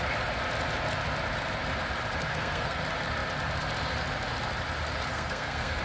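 Model passenger train rolling past on the layout's track: a steady rolling hiss from the cars' wheels on the rails, with a low hum underneath.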